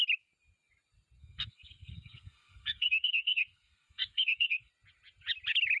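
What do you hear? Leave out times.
Sooty-headed bulbul calling.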